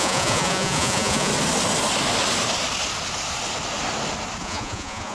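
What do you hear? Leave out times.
Road traffic passing, cars and a box truck, with engine rumble and tyre hiss on wet pavement.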